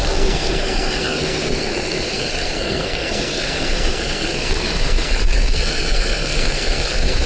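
Wind rumbling on the camera microphone, an uneven low rumble that gusts stronger about four and a half seconds in.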